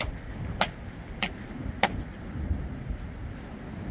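Metal shovel blade striking and scraping into wet, stony soil: four sharp strokes about half a second apart in the first two seconds. Wind rumbles on the microphone underneath.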